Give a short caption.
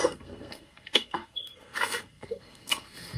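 Close-miked chewing and mouth sounds of a person eating rice and sausage with the fingers: soft wet smacking and clicks, with a few louder bursts.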